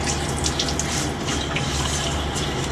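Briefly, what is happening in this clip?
Bathroom sink tap running, with scattered splashes and drips of water as a face is wetted with cool water.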